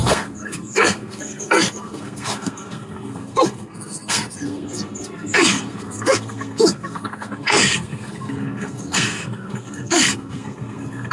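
Short breathy vocal sounds, each falling in pitch, coming irregularly about once a second over a faint steady hum.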